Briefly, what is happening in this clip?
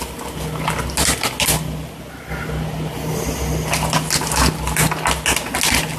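Clear plastic ration bag crinkling in the hands, in short scattered crackles.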